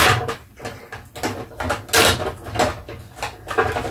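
Objects handled on a tabletop: two sharp clacks, one just after the start and one about two seconds in, with lighter clicks and rustling between.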